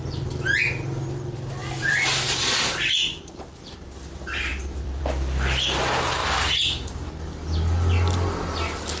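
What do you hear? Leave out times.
Small birds chirping.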